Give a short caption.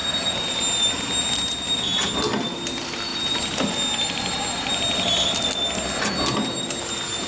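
Three-lane sachet packaging machine running: a steady high-pitched whine over a constant mechanical clatter of rollers and sealing jaws.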